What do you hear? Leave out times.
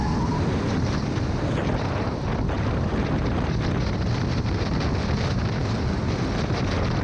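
Racing kart's engine running at speed under the onboard camera, steady throughout, with wind buffeting the microphone.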